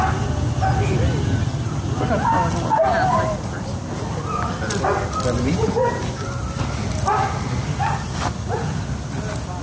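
Twelve-week-old German Shepherd puppy giving short yips and barks while biting and tugging on a rag, with the loudest call about three seconds in.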